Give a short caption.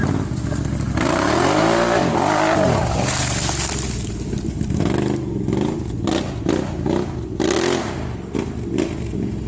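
2013 Can-Am Outlander 800R Max's V-twin engine through an HMF slip-on exhaust, being ridden and revved again and again, its pitch rising and falling with the throttle.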